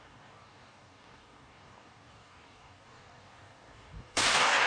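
A single shot from a .22 LR rifle with a homemade rebar barrel, firing a CCI Stinger hypervelocity round. It comes about four seconds in as a sudden loud crack that rings out and echoes away over a second or so. Before it there is only faint outdoor background.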